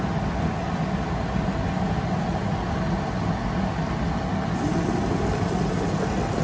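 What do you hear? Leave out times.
A pot of mung bean and jackfruit soup boiling, bubbling over a steady low hum.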